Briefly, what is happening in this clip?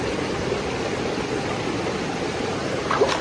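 Shallow stream water running steadily over pebbles and stones, an even rushing trickle.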